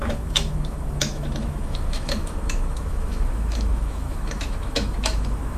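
Metal clutch side cover of a Honda FTR223 engine being pushed into place on the engine case by hand: irregular light clicks and taps of metal on metal as it is seated.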